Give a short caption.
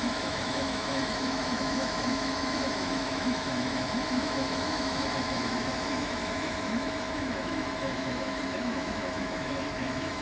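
3D printer running a print: its stepper motors and fans make a steady whirring hum with two steady whining tones and a quick low flutter.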